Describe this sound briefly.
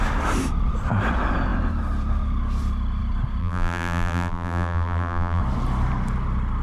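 Triumph Tiger 800's three-cylinder engine running as the motorcycle rides along.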